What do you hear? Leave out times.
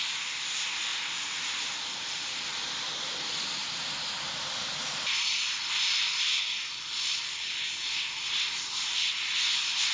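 Eurofighter Typhoon's twin EJ200 turbofan engines running at taxi power: a steady jet whine and rush.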